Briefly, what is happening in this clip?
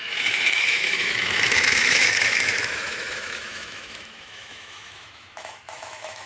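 A batch of marbles rolling and clattering down a marble run of wooden and plastic tracks.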